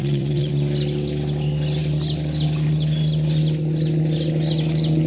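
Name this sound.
birds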